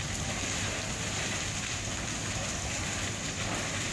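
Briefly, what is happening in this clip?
Several garages burning: a steady crackling rush of fire with scattered pops.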